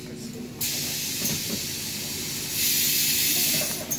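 City bus engine humming steadily from inside the cabin, with a hiss of compressed air from the bus's air system. The hiss starts sharply about a second in and grows louder for about a second near the end.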